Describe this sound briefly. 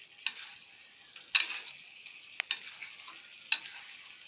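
Raw mango wedges sizzling in oil in a kadai.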